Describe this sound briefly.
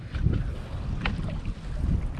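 Shallow sea water sloshing and splashing around the legs of someone wading, with wind buffeting the microphone in an uneven low rumble.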